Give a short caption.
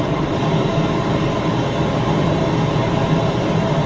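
Steady, unchanging machine hum in the room, with no other events.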